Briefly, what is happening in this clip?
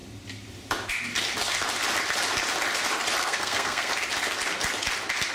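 Small seated audience applauding.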